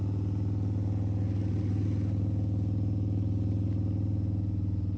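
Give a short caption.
Harley-Davidson V-Rod's 1250cc liquid-cooled V-twin running steadily under way.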